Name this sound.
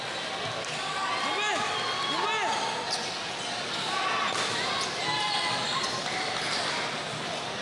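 crowd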